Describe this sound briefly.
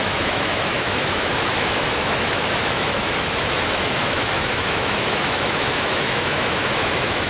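Large waterfall: a steady, unbroken rush of falling water, even and hiss-like.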